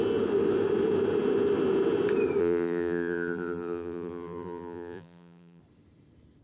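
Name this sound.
roaster blower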